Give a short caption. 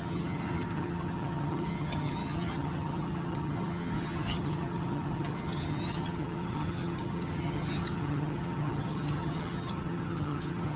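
Kitchen knife blade sharpened on a whetstone.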